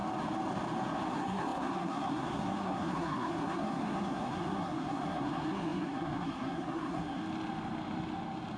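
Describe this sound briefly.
Fendt tractor and Strautmann VS 2403 muck spreader working as the rig passes: engine noise mixed with the steady hum of the spreader's spinning beaters throwing out solid manure.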